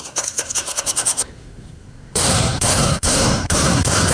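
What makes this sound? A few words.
angle grinder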